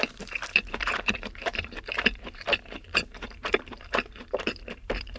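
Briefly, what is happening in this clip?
Crunching and chewing of a long breaded cheese stick, many crisp crunches in quick, irregular succession.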